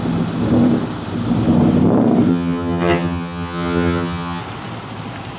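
Dodge Challenger engine idling, swelling louder in a short rev about one and a half seconds in. A car door shuts with a sharp thud a second later, and the engine then keeps idling.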